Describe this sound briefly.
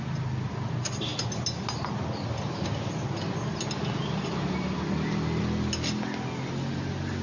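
Metal clinks of a hand wrench on the exhaust nuts under a Honda PCX 150 scooter as the nuts are unscrewed and come free.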